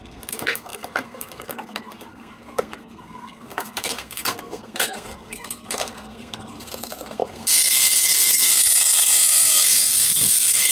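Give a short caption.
Scattered knocks and clicks of parts being handled on a workbench.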